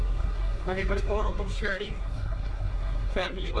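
Steady low drone of a river launch's engine heard inside its cabin, under a man talking.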